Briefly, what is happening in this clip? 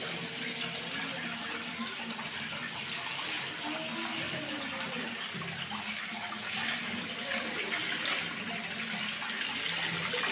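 Steady rush of water running and splashing into a fish pond.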